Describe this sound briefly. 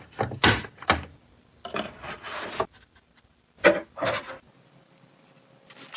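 Close-up handling of small hard plastic toy parts: scattered clicks, taps and light scraping as decals are pressed on with a craft blade and pieces are fitted into place, with stretches of silence between.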